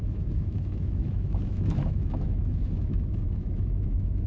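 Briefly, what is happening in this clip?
Cabin noise of an Alfa Romeo Spider V6 driving on a snowy road with snow chains fitted: a steady low engine and road rumble.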